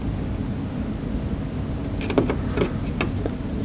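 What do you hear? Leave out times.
Light clicks and taps of small metal soldering tools against model railroad track while a feeder wire is soldered to the rail.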